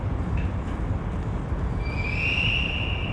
Bruno-Apitz-Straße, Berlin Buch - appartement building block, night ambience
night ambience within Plattenbau building block, voices, someone's whisteling
(SD702, Audio Technica BP4025)